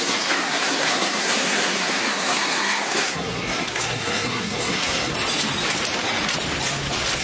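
Loud, continuous rattling and rumbling of a building and its contents shaking in the magnitude 9.0 Tōhoku earthquake of 2011. A deep rumble comes in about three and a half seconds in.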